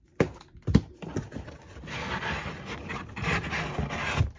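Two sharp knocks, then a rough scraping rub lasting about two and a half seconds as a molded paper-pulp packaging insert is pulled out of a snug cardboard box.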